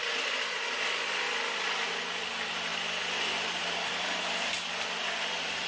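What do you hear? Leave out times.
Cordless drill driving a reciprocating saw attachment, its blade sawing through a piece of copper.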